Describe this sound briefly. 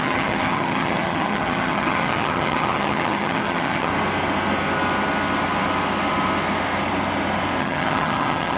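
Engine of a remote-control tracked mobile home mover (Layton Remote-Trax) running steadily as the crawler pushes a manufactured home into place.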